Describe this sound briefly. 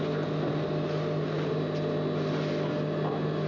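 Steady electric motor hum, with the soft rustle of fabric being smoothed and turned over by hand.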